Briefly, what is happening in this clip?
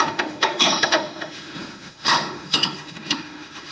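Socket ratchet and steel bolt hardware on a garden tractor's loader mounting bracket.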